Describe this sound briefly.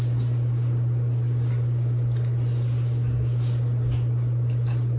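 Steady low electrical-sounding hum of room tone.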